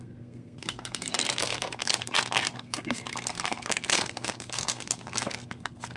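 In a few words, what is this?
plastic packaging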